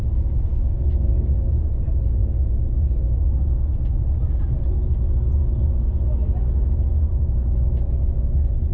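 Inside a moving coach on a highway: the bus's engine and tyre noise make a steady low rumble, with a few faint steady engine tones above it.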